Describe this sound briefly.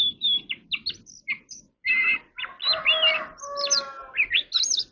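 Oriental magpie-robin singing: a long, varied run of quick high whistled and chattering phrases with short pauses.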